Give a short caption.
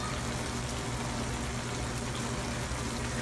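Kangkong (water spinach) simmering in its juices in an aluminium wok: a steady sizzling, bubbling hiss over a low hum.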